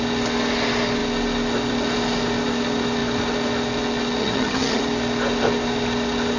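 Steady electrical hum, with faint scratches now and then from a fine steel fountain-pen nib writing on paper.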